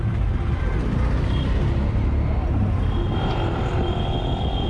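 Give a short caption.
Auto rickshaw's small engine running under way, with a steady low rumble and road noise coming into the open-sided cabin.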